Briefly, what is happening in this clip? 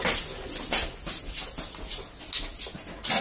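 A child chewing crispy fried chicken: a faint, irregular run of small crunches and mouth clicks.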